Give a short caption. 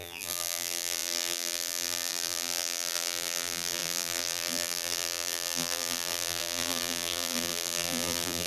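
Spoonful of rice-flake batter dropped into hot frying fat.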